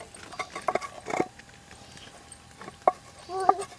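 A utensil knocking and scraping against a metal pot as cooked onion chutney is tipped out of it into a stone mortar: a cluster of sharp knocks in the first second and a half, another about three seconds in. Near the end, a short animal call with a wavering pitch.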